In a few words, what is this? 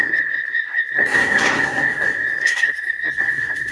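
whistle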